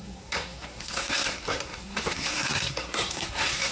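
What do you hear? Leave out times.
Plastic back cover of a Dell OptiPlex 9030 all-in-one being handled and lined up on its chassis.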